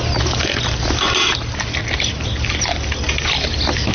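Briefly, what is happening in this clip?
Siberian husky chewing and tearing at a chunk of raw meat: irregular smacks and clicks of its jaws and teeth, over a low steady background rumble.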